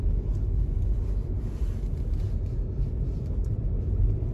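Car engine and tyres heard from inside the cabin: a steady low rumble as the car climbs a steep snow-covered hill, wheels spinning and barely gripping with traction control switched off.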